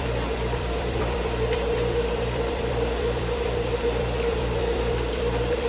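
Steady low hum with a faint throb pulsing about twice a second, and a few faint clicks.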